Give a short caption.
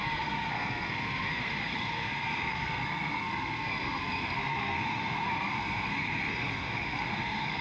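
Eurofighter Typhoons' twin EJ200 turbofan engines running at ground idle, a steady jet rumble with a high turbine whine over it.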